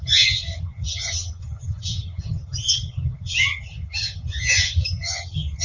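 A plastic bag crinkling and rustling in the hands as wood sawdust is shaken out of it into a wooden nest box, in irregular bursts with low handling thumps.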